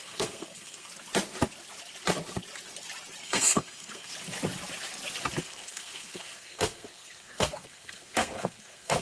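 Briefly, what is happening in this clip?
A machete chopping into green bamboo poles: sharp knocks at uneven spacing.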